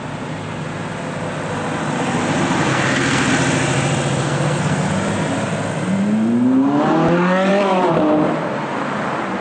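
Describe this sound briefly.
Sports car engines as cars drive off one after another.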